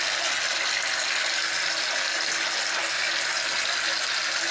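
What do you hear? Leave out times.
Bathtub tap running, a steady rush of water pouring into the tub.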